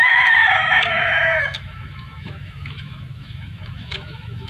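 A rooster crowing once, a single call of just under two seconds that is loudest at the start and trails off at the end.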